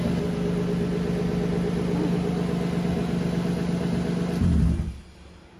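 Freshly built turbocharged BMW M50 inline-six idling steadily, then switched off about four seconds in, giving a brief low shudder as it stops.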